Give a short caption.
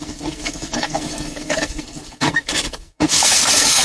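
Cooking in a frying pan: a spoon scraping and stirring through the pan, over the crackle and sizzle of spices and dal frying in oil.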